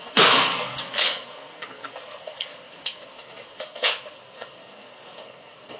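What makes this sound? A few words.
gunshot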